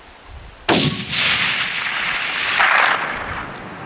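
A single shot from a Savage 10FP .308 bolt-action rifle, firing ball ammunition, about half a second in. A sharp crack is followed by a long report that rolls away over about two seconds, with a second swell of sound near the end of it.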